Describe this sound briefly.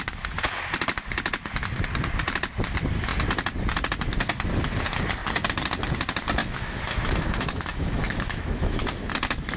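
Rapid, overlapping automatic gunfire from several rifles and machine guns firing at once, shots running together almost without a break.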